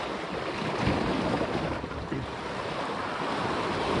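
Sea waves washing against shoreline rocks, a steady rushing hiss that grows a little louder about a second in, with wind blowing on the microphone.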